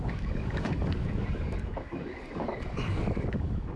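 Wind buffeting the microphone over the wash of a boat drifting at sea, while a conventional fishing reel is cranked to bring in a fish, with scattered irregular ticks.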